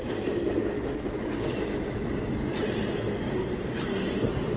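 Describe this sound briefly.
Double-stack intermodal freight train rolling past close by: a loud, steady rumble of wheels on rail with scattered clicks and a thin, faint squeal.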